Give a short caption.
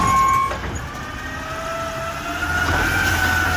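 Peterbilt 320 CNG garbage truck with a Dadee Scorpion automated side loader at work. The engine and hydraulics make a whine that rises and falls again and again over a low rumble, with several sharp bangs along the way.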